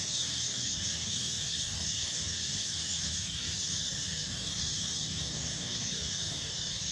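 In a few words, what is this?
ambience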